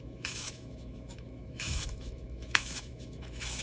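A kitchen knife slicing through a raw apple held in the hand: about four crisp cutting strokes, the sharpest a click nearly three seconds in.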